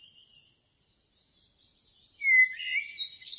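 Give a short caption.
Birdsong: a songbird singing in bouts of rapid, jumping chirps and warbles, with short silent pauses between the bouts.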